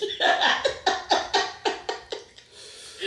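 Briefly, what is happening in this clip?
A woman laughing heartily: a quick run of ha-ha bursts.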